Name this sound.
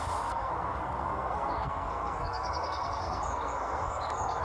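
outdoor ambience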